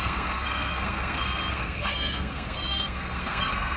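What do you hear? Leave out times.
Articulated heavy truck's diesel engine running steadily as it manoeuvres, with its reversing alarm beeping in a steady repeated pattern.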